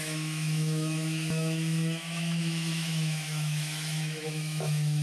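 Electric palm sander (orbital sheet sander) running steadily against a wooden chair frame, a steady buzzing hum, with a short knock about one and a half seconds in and another near the end.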